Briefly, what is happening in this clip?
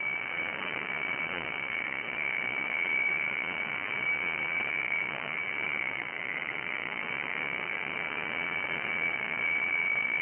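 Shortwave receiver audio of the HSW64 Bangkok radiofax (weather fax) signal on 7395 kHz: a steady high tone over heavy hiss and static, with a few faint crackles.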